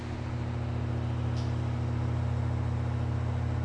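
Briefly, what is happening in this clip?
Arno Ultra Silence Force 40 cm table fan running: a steady low motor hum with rushing air.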